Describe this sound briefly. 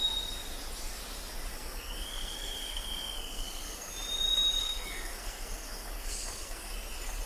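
Birds calling.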